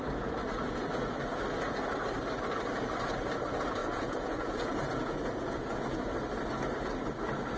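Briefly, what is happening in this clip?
Automatic car wash running, heard from inside the car's cabin: a steady rush and rumble of water spray and spinning brushes on the bodywork over a low hum.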